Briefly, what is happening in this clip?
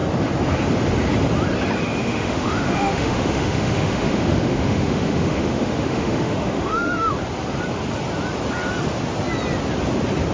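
Sea surf: waves breaking and washing onto the beach in a steady, continuous rush.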